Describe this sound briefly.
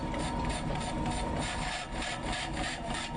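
Brake lathe running with a brake rotor spinning on its arbor.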